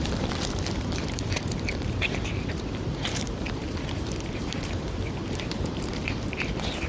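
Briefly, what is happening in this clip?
Mother cat chewing and licking, with small irregular wet clicks and crackles, as she eats the afterbirth over her newborn kitten.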